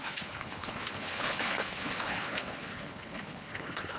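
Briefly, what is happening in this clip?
Rice being eaten by hand from steel plates: faint, scattered clicks and light scrapes of fingers and rice on the metal.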